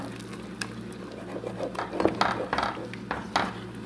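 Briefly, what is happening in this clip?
A wooden spoon stirring a thick, creamy curry sauce in a cooking pot, scraping and knocking against the pot in quick strokes.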